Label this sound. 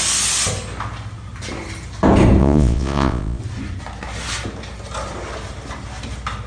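spray gun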